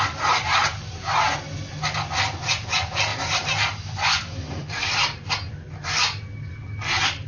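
Pen drawing on plywood, tracing a curved line along a bent steel ruler in a run of short, irregular strokes.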